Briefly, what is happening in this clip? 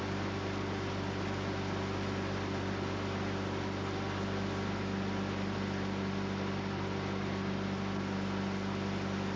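Motorboat engine running steadily at an even speed, a constant hum with no change in pitch.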